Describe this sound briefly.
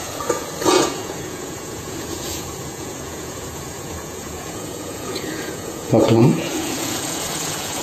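Fish in coconut-milk gravy simmering and sizzling steadily in a pan over a medium-low gas flame, the hiss slowly easing.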